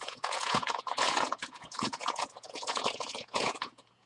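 Clear plastic packaging crinkling and rustling in the hands as an iPod Touch case is worked out of its bag, in quick irregular crackles that stop shortly before the end.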